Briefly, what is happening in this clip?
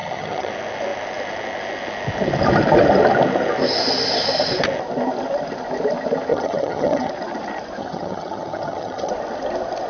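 A scuba diver's regulator breathing underwater over a steady watery hiss.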